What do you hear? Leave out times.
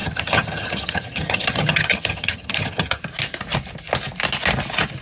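Clear acrylic stamps and their plastic packet being handled on a craft table: irregular light taps and clicks.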